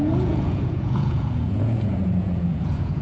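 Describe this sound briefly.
Maserati GranTurismo's V8 revving up and down over and over as the car drifts.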